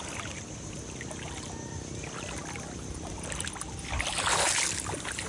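Bare feet wading through ankle-deep seawater, the water sloshing and splashing with each step, with a louder splash about four seconds in. A steady low rumble runs underneath, and a sharp click comes right at the end.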